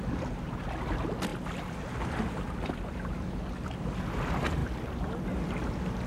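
Steady low drone of a boat's engine, with water sloshing against the hull and wind on the microphone.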